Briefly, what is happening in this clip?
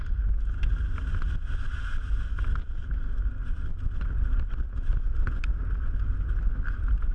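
Mountain bike rolling fast down a rough, rocky trail, heard through a helmet-mounted action camera. Wind rumbles on the microphone over a steady rattle of the bike, with many small knocks and clicks from stones and the chain.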